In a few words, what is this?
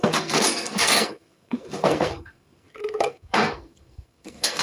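cooking pot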